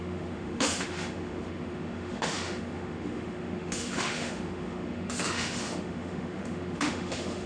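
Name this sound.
spoon in pot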